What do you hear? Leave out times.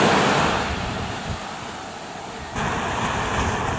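Small waves breaking and washing up a sandy beach.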